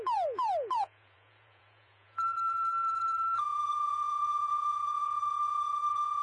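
Fire dispatch radio tone-out: a rapid run of falling chirps, about three a second, stops about a second in. After a pause comes a two-tone sequential page, a steady tone for just over a second stepping straight into a slightly lower tone held for about three seconds, the signal that alerts the station to respond. A steady low hum runs underneath.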